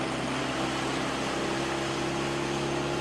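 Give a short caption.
Dinghy's outboard motor running steadily at towing speed over a constant rushing noise.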